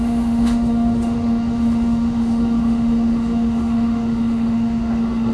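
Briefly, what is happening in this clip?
Running noise heard inside an electric train in motion: a steady rumble of wheels on rail.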